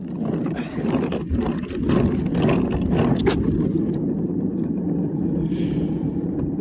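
A child's ride-on toy police car rolling along rough concrete pavement. Its wheels make a steady rumble, with scattered clicks and knocks in the first half.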